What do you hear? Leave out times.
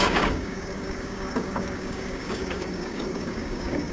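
Bicycle rolling along a grated boardwalk deck: a steady rumble and hum from the tyres.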